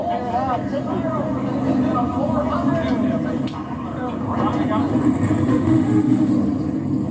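Television broadcast audio of pit-road background, heard through a TV's speaker: a steady low rumble with indistinct voices over it.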